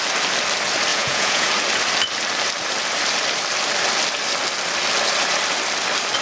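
Chicken and freshly added potato cubes sizzling steadily in a hot pan.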